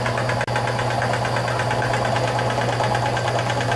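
Small homemade Stirling engine with copper end caps and a wooden crankshaft, running fast on a hot plate at about 600 rpm: a faint, quick, even clatter of its moving parts over a steady low hum.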